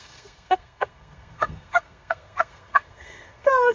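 Alaskan Malamute vocalising: a string of about seven short, high yips, then a longer, held 'woo' howl-talk starting near the end.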